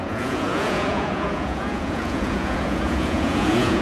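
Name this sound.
race car engine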